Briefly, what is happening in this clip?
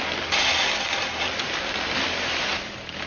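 Fruity Pebbles cereal poured from its plastic bag liner into a clear food-storage container: a dense, steady patter of small crisp flakes hitting the container and each other, along with the plastic bag crinkling.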